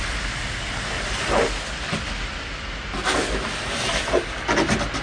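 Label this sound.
snow shovel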